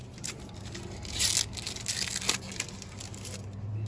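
Foil trading-card pack wrapper crinkling and being torn open by hand, loudest about one and a half seconds in, with a sharp rip about a second later.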